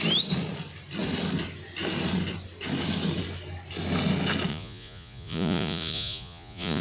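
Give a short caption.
Jets of milk squirting into a steel milk pail as a cow is milked by hand.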